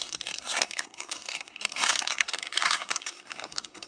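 Foil wrapper of a Pokémon booster pack crinkling and crackling as it is torn open and the cards are pulled out, in dense irregular crackles that die away near the end.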